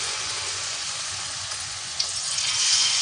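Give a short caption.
Rice-flour and shrimp batter sizzling in hot oil in a wok as peyek shrimp crackers deep-fry.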